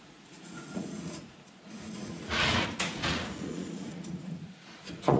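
Wooden scribing stick and marker being slid and rubbed along a plywood board and the boat's floor. The scraping comes in bursts about two to three seconds in, with a short, louder scrape near the end.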